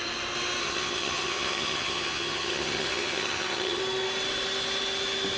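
Small electric stand mixer running steadily on low speed, its twin beaters turning through pancake batter with an even, unchanging hum.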